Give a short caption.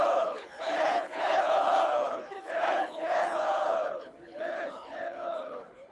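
A rap-battle crowd shouting and chanting together in reaction to a punchline. It opens with one long shout.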